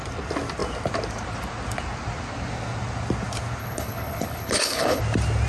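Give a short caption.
Ariat Rambler boots stomping down again and again on a small Sylvania LCD TV, its plastic case cracking and breaking under the heels.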